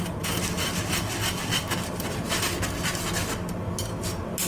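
A metal spoon scraping against the fine stainless-steel mesh of a sieve as it works powdered sugar through. It is a faint, fairly steady scratchy rasp with small ticks, and one sharper tap near the end.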